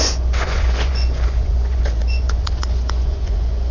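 Store background noise: a steady low hum with faint short beeps now and then, a couple of soft rustles early on, and a quick run of light clicks about two and a half seconds in.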